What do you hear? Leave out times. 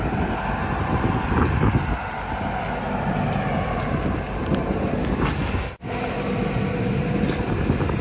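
JCB 145 tracked excavator's diesel engine running with its hydraulics working as the boom lowers and positions a bucket.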